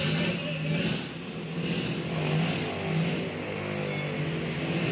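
Toyota Kijang engine running at low revs, with a few brief surges of throttle, as the car reverses slowly. It is breathing through its old, rusted exhaust.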